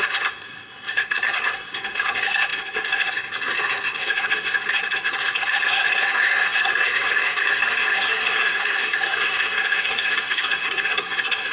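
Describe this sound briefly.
Zimo sound decoder's recorded engine sound playing through the loudspeaker of a Bachmann Davenport garden-railway model locomotive, running steadily as it rolls along.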